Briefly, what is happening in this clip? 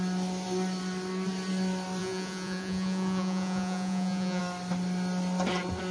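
Corded electric sander switched on briefly and off.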